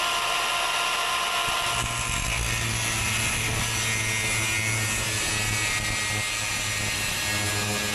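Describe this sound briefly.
A power cutting tool running steadily with a high whine and hiss as it cuts through a steel car coil spring, taking coils off to lower the car.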